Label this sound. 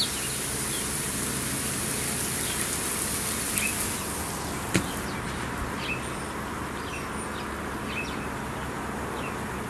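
water spray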